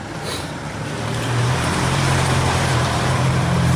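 A motor vehicle's engine hum with road noise, growing steadily louder over a few seconds and dropping away sharply just after.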